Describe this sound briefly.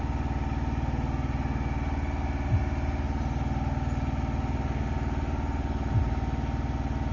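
IHI IS-010A mini excavator's two-cylinder Isuzu S2K70C diesel engine running steadily while the boom and arm are worked.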